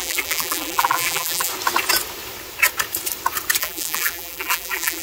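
Footsteps on dry forest litter: faint, irregular crackles and snaps of twigs and needles underfoot.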